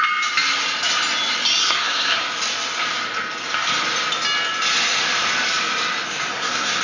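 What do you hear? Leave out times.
A George Rhoads rolling-ball sculpture running: balls keep clattering and knocking along its wire tracks and lifts, and set off short metallic bell and chime tones at many different pitches, one after another.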